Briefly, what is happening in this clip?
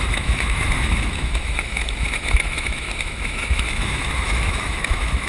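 Steady wind rumble on the microphone over choppy open water.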